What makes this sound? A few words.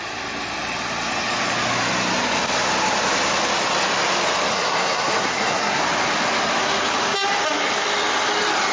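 diesel train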